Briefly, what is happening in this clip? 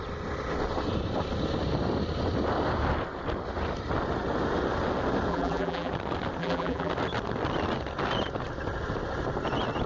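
Motorcycle riding along a road: a steady engine drone mixed with heavy wind rumble on the microphone.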